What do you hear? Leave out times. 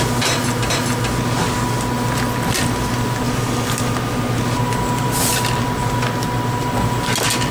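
Street-food stall kitchen sounds: scattered knocks and clatter of utensils and pans over a steady electrical hum.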